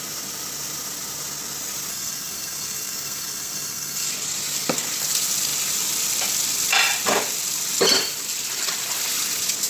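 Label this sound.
tap water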